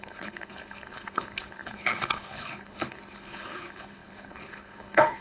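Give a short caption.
Wooden spatula stirring rice in broth in a pan, very faint: scattered soft scrapes and clicks.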